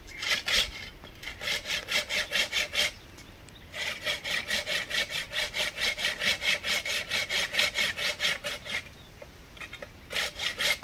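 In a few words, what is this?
hand saw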